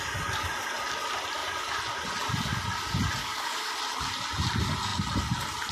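Heavy truck towing a wind-turbine blade, its engine running as it moves slowly past, under a steady rushing hiss.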